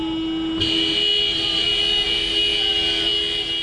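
Several vehicle horns held down together in a long, steady, overlapping blare, growing louder about a second in.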